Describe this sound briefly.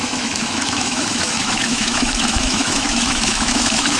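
Small mountain stream running over stones, a steady splashing and trickling rush of water.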